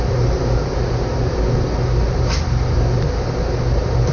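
Steady low machine hum with a soft, even hiss over it, and a brief faint hiss about halfway through.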